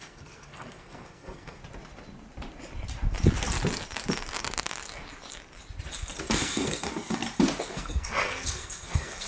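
A small dog moving about on a hardwood floor, with footsteps and irregular knocks that start about two and a half seconds in.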